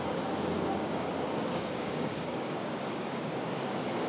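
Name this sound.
turboprop aircraft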